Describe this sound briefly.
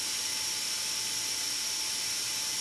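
Air-driven, air-bearing turbine spindle (BIG DAISHOWA RSX 7) running at 50,000 rpm while micro-drilling steel.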